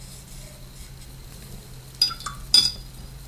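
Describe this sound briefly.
Watercolor paintbrush faintly brushing over paper.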